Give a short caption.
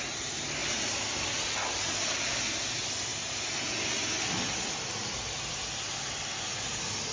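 Pressure washer wand spraying water against a cargo trailer's sheet-metal side and wheels: a steady hiss of spray with water splashing onto the wet concrete.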